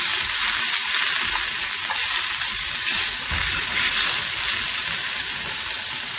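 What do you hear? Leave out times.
Goya (bitter melon) and satsuma-age fish cake stir-frying in oil in a frying pan over medium to high heat: a steady sizzle, with chopsticks turning the pieces.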